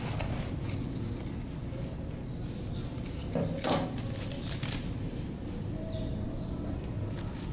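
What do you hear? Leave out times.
A few sharp snips and clicks of small scissors trimming orchid leaves, with leaves rustling as hands work through the plant. About five separate clicks, spread out.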